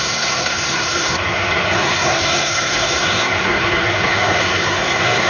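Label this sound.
lathe sanding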